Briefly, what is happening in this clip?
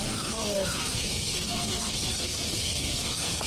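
Summer cicada chorus, a steady high-pitched buzz with a fine pulsing texture, with short calls and people's voices coming and going underneath.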